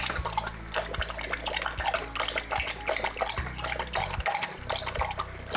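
A dog lapping water from a bowl, a fast, unbroken run of wet slurps and small splashes.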